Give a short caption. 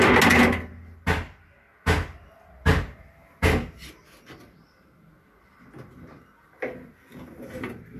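Irregular plastic clicks, knocks and scrapes from handling a Whirlpool condenser tumble dryer's parts: the lint filter being taken out, the lower condenser hatch unlatched, and the condenser unit slid out of its compartment.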